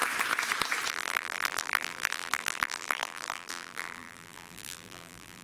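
Audience applauding, dense at first, then thinning out and dying away about three and a half to four and a half seconds in.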